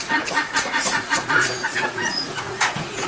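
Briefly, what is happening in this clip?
Chickens clucking in quick, repeated calls.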